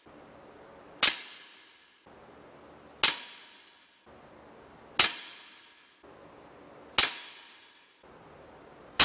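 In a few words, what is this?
air rifle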